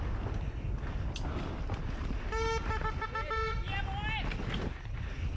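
Mountain bike descending a rough dirt trail at race speed: steady wind rush on the helmet camera's microphone with rattling from the trail. About halfway through, a spectator's horn sounds one held note for about a second, followed by a short shout.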